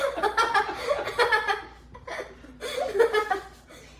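A person laughing in two bouts, the second starting about three seconds in.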